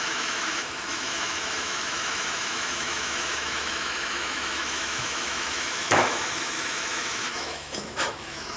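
Butane hand torch flame hissing steadily as it heats a battery cable lug packed with rosin-core solder, melting the solder. A sharp click sounds about six seconds in, and the hiss dips briefly near the end.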